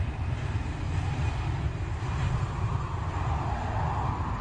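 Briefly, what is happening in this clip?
Airbus A320 jet engines spooling up to takeoff thrust.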